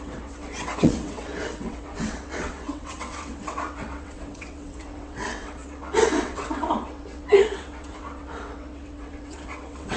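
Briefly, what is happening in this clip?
A dog panting hard after rough play, a long run of short quick breaths.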